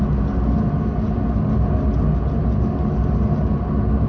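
A steady low hum, with faint soft clicks of dissecting scissors snipping tissue scattered through it.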